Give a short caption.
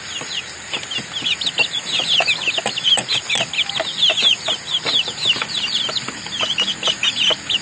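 A flock of young native chickens peeping continuously: many short, high, falling peeps overlapping one another. Occasional sharp taps are mixed in.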